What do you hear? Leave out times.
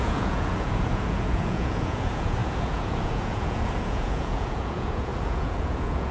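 Steady rush of wind and road noise from riding a bicycle along a city street, with traffic running alongside.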